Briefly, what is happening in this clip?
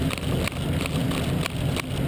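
Road bike rolling at speed over raised painted rumble strips.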